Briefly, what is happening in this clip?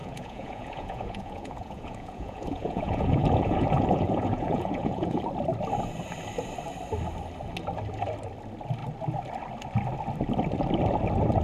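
Scuba diver breathing through a regulator, heard through an underwater camera housing.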